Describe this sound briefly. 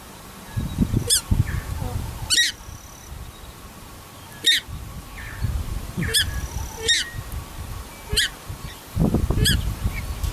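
Paradise shelducks calling.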